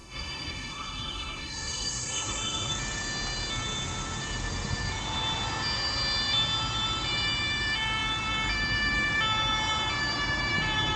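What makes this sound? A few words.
siren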